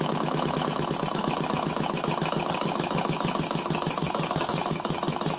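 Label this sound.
model engine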